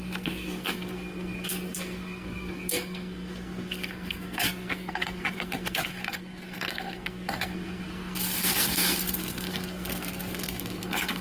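Plastic packaging being handled: a clear plastic lid clicking and crackling as it goes back onto a takeaway meal bowl, with a cluster of sharp clicks about halfway through, then about a second of plastic-bag rustling. A steady low hum runs underneath.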